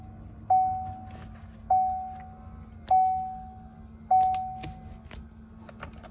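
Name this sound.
car warning chime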